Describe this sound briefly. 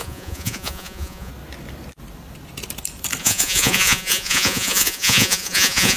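Knife blade shaving a bar of dry soap: crisp scraping and crackling as curls and flakes peel off, in repeated bursts of strokes.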